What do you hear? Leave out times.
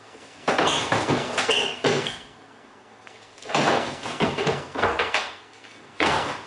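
Two people drilling close-range kung fu entries: quick flurries of slaps and thuds as hands and forearms strike and block, with feet stamping and shuffling on a wooden floor.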